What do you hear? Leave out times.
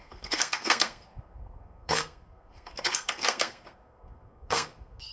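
Spring-powered bolt-action airsoft sniper rifle being test-fired: a single sharp crack of each shot, alternating with a quick cluster of metallic clicks as the bolt is cycled to cock it for the next shot, a few times over.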